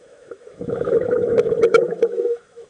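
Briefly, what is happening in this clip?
Exhaled air bubbling out of scuba regulators, heard underwater.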